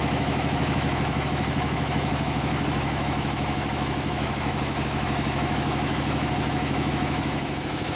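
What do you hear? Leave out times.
Vertical band sawmill running and cutting a log.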